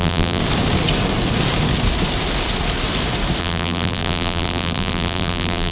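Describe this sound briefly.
Steady cabin noise of a car driving at about 60 km/h on a wet road, picked up by a dashcam's built-in microphone: a constant hiss of tyres on wet tarmac over a low road and engine rumble.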